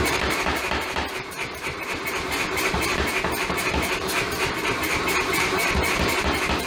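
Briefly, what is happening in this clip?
Hand hammer ringing on a steel anvil in a few short groups of blows.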